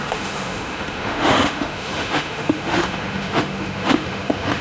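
Someone biting and crunching frost ice from a freezer, played back slowed down: a loud crunch about one and a half seconds in, then sharp crackling clicks two or three a second. A faint steady hum runs underneath.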